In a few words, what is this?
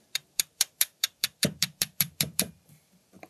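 flint and steel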